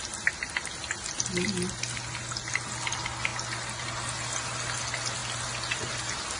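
Minced-meat seekh kebabs frying in hot oil in a shallow pan: a steady sizzling hiss with scattered crackles and pops.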